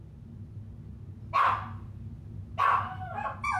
Sound effects > Animals
Dog Whining 4
This is the sound of a 10 year-old small, male Poodle/Chihuahua mix that is whining. Another dog can be heard sympathetically whining periodically.